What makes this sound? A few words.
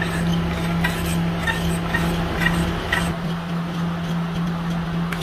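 modelling tool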